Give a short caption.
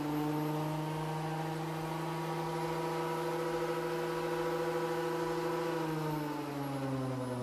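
Fujiyama portable thickness planer run empty, with no wood fed.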